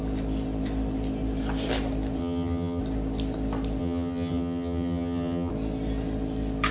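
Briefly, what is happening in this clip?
Close-miked eating by hand: fingers squishing and mixing rice and curry on a plate, with chewing and scattered sharp clicks. A steady low hum runs underneath.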